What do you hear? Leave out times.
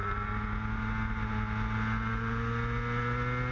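Middleweight superbike engine heard from an onboard camera on the bike, with wind rush. The engine note eases off with the throttle closed.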